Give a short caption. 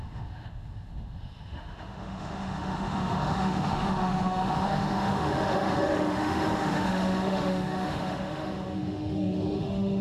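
Silage-harvesting machinery (a John Deere self-propelled forage harvester and tractor) running.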